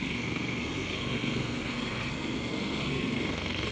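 Helicopter lifting off, its main rotor and turbine engines running at takeoff power: a fast, steady rotor beat under a loud rushing hiss.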